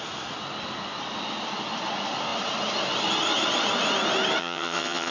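A Class 350 Desiro electric multiple unit approaching along the platform and drawing past, its running noise growing steadily louder. A whine comes in as the front draws level, about three seconds in.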